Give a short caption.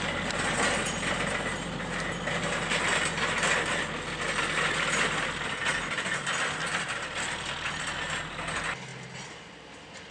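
Log truck running, an engine with mechanical rattling and clatter.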